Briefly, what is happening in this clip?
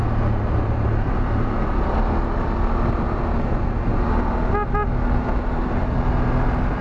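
BMW F 850 GS parallel-twin engine running steadily at cruising speed under heavy wind rush.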